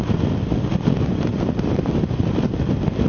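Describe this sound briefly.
Steady wind rush over the microphone of a bike-mounted action camera, mixed with the road and engine noise of a BMW R1200RT motorcycle ridden at road speed.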